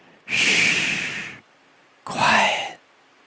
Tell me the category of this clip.
Speech > Solo speech